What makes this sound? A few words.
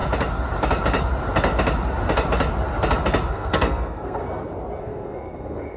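level crossing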